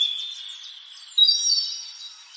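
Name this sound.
songbird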